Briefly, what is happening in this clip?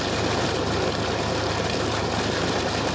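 Water falling over rocks into a pool at close range: a loud, steady rush of splashing.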